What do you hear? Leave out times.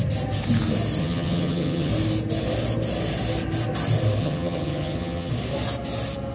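Compressed-air spray gun with a gravity-feed paint cup hissing as it sprays paint.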